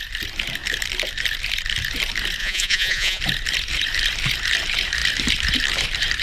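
Water lapping and trickling against the hull of a small boat at sea: a steady splashy hiss with small irregular slaps.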